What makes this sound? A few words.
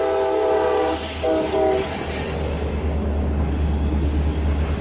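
freight train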